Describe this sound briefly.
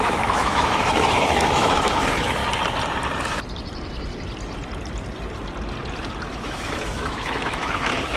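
Electric motor and gear drive of a budget RC crawler truck running as it drives and climbs, with water running.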